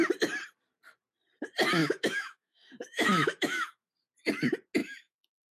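A woman coughing in about five separate bouts after a hit of cannabis smoke from a glass pipe: the harsh cannabis cough.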